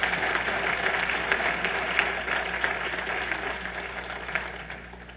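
Church congregation applauding at the end of the sermon, a spatter of many hand claps that dies away over about five seconds.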